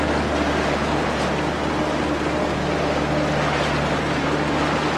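Motorboat engine running steadily under way, with rushing water and wind noise over it.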